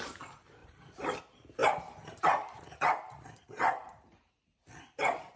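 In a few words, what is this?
dog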